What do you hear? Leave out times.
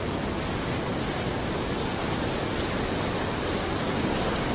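Rough surf breaking and washing over shoreline rocks close by: a loud, steady rush of white water, mixed with wind buffeting the microphone.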